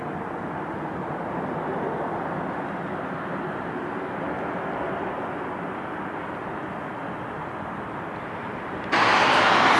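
Steady outdoor city background noise, a constant rumble and hiss with no distinct events. About eight and a half seconds in it turns suddenly louder and brighter.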